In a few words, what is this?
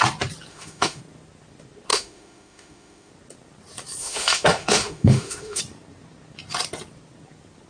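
trading cards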